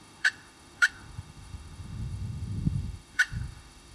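Three short, sharp clucks from a glass-surfaced pot-and-peg turkey call, each a single straight stroke of a flare-tip striker across the crystal: two about half a second apart near the start, then a third about three and a half seconds in.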